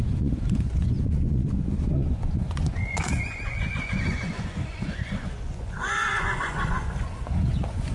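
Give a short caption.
Horses whinnying.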